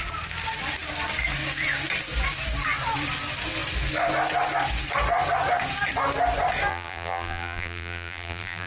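Alibangbang leaves being sautéed with garlic and onion in a steel wok, sizzling steadily while a metal spatula stirs them, scraping and clinking against the pan.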